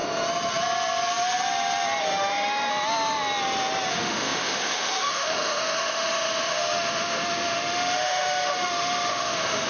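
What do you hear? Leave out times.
Drone motors and propellers whining in flight, starting suddenly as it lifts off.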